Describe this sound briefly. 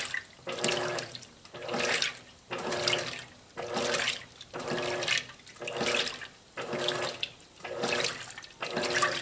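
Electrolux LAC12 top-load washing machine agitating on its Silent Cycle function.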